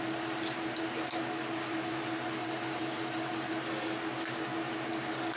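Steady electrical hum, with a few faint clicks and taps as the plastic housing, motor and switch of a Makita brushless cordless tool are handled during disassembly.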